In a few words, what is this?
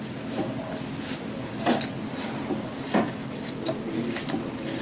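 razor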